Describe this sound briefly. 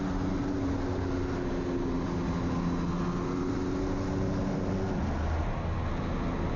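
Yamaha R3 sport bike's parallel-twin engine running hard on a fast track lap, heard from an onboard camera with wind rushing past.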